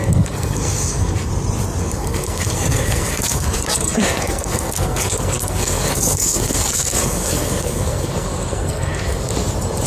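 Dogs on leads moving about close to the phone, with rustling and handling noise and scattered clicks; one dog gives a short whine about four seconds in.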